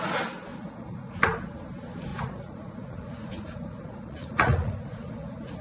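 Kitchen knife chopping a vegetable on a plastic cutting board: a few sharp, separate knocks at a slow, uneven pace, with a heavier thud a little after four seconds in.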